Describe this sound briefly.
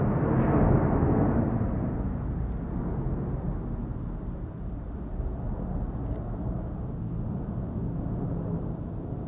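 Milk mixture pouring from a glass bowl into clear plastic popsicle molds.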